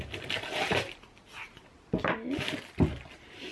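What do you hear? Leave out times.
Plastic parts of an essential-oil diffuser being unpacked and handled: a string of short, sharp clicks and knocks.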